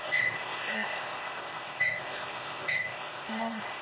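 Electric range's touchpad controls beeping as the oven time and temperature are keyed in: three short, high beeps at uneven intervals.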